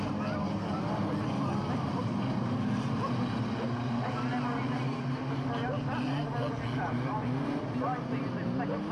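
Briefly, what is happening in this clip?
Several banger racing cars' engines revving hard as they race round the track, many pitches rising and falling over one another.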